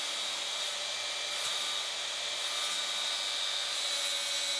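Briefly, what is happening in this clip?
Makita 36V brushless cordless track saw running with a steady whine as it cuts across a plywood panel along its guide rail.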